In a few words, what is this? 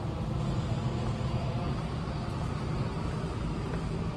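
airport noise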